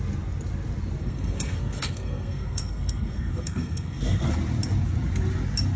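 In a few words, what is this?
spanner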